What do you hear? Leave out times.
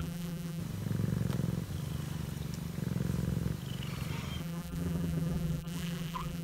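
Cat purring softly and steadily.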